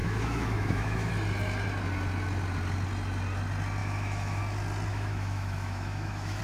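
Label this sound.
wheel loader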